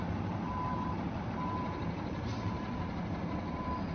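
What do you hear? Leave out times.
Front-loading garbage truck backing up.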